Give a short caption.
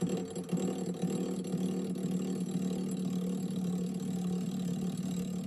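Metal lathe running with a steady hum while its tool skims the blade tips of a Hastelloy X nickel-alloy turbine wheel. This is an interrupted cut, a rapid ticking as each blade passes the tool.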